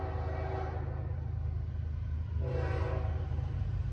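Air horn of an approaching Norfolk Southern diesel locomotive sounding two blasts, the first trailing off about a second in and the second starting a little past halfway and cutting off near the end, over a steady low rumble.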